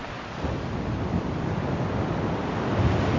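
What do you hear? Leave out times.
North Sea surf washing onto the beach.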